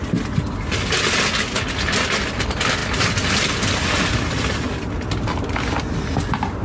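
Compost being shaken through a round wire-mesh garden sieve (riddle) into a plastic bucket: a rustling, hissing patter of soil falling through the mesh, loudest in the first half, with scattered light knocks and a heavier thump near the end.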